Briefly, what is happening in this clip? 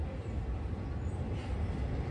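Passenger train running steadily on its track, a continuous low rumble of wheels on rails heard from the carriage window.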